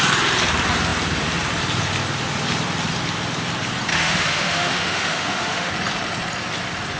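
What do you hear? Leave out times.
Street ambience of light road traffic, with vehicle engines running and passing, in several takes that change abruptly at the cuts.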